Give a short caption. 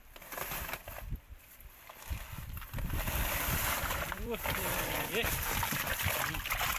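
Wet fish being tipped out of a woven plastic sack onto a fibreglass boat floor.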